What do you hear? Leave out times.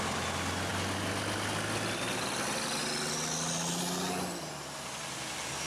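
A slow procession of cars passing one after another, their engines running at low speed in a steady, loud mix.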